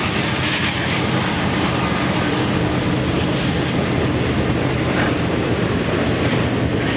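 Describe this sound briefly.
Norfolk Southern freight train's diesel locomotive sounding its horn in several blasts over the low rumble of its engines.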